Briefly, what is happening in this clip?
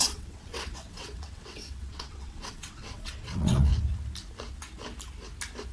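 Close-up chewing of rice and curry, with quick runs of crisp crunches from bites of raw cucumber slices.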